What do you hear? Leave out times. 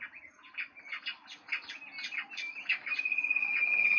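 Jungle bush quail calling.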